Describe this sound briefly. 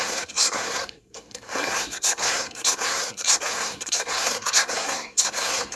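Round chainsaw file rasping across a cutter tooth of a Stihl saw chain.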